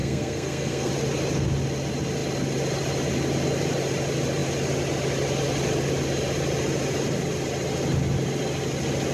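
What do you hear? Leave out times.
Helicopter in level flight heard from on board: a steady, unbroken drone of engine and rotor, a constant low hum under a broad rushing noise.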